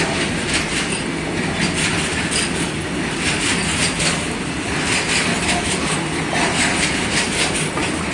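Freight train of covered goods wagons rolling past, its wheels clacking over the rail joints in a steady stream of clicks over a constant rumble.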